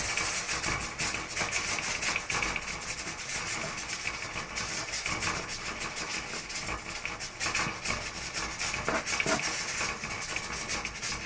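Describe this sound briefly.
A kitchen knife chopping leafy green herbs on a plastic cutting board: a steady run of quick, light knocks and scraping, with a few sharper taps.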